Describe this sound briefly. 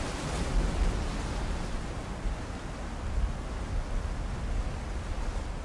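Ocean surf breaking on a rocky shore.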